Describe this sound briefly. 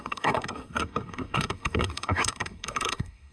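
Socket ratchet clicking and small metal nuts being unscrewed and handled on a robotic lawnmower's blade disc.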